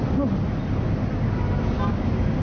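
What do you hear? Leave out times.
Heavy city traffic: large intercity coaches and cars crawling past, engines running steadily.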